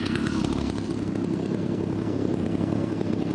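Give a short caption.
DLE 55RA single-cylinder two-stroke gas engine turning a 22x8 propeller on a large RC model plane, just hand-started and idling steadily.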